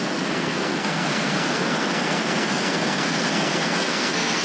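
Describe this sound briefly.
Surf breaking and whitewater rushing around a paddleboard.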